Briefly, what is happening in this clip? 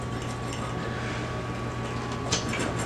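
A rolling pizza cutter slicing through a pepperoni pizza on a wooden peel: a gritty scraping of the wheel through the crust, with a few sharp clicks.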